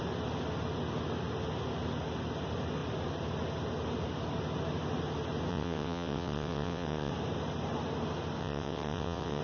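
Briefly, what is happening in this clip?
Heavy rain falling steadily onto the river, mixed with the steady drone of the boat's engine as it runs under way.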